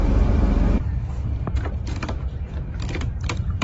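A steady low hum that cuts off about a second in, followed by scattered sharp clicks and short rustles of objects being handled.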